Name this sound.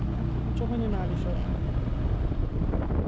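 aircraft engine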